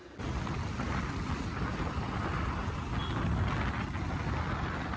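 Wind rumble on the microphone with road and traffic noise from a moving scooter. It starts abruptly about half a second in.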